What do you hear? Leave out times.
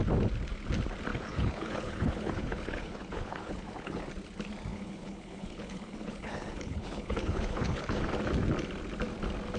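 Mountain bike riding noise on a GoPro.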